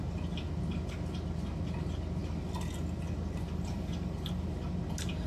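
Soda over ice being sipped and tasted from a glass: faint, irregular small clicks over a steady low hum, with one sharper click near the end.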